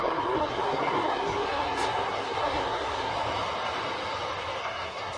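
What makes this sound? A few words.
vehicle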